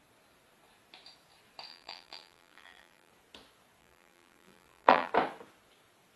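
A small spatula clicking and tapping against a glass bowl several times, then two louder knocks just past four and a half seconds in as the bowl is set down on the table.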